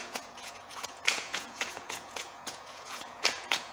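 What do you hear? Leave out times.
A deck of tarot cards shuffled by hand: a quick, irregular run of soft card slaps and clicks.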